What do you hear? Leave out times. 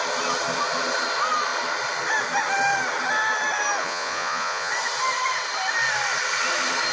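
Chickens clucking and a rooster crowing several times, over a steady, even hum from a distant Cebu Pacific ATR 72 turboprop airliner taxiing on the runway.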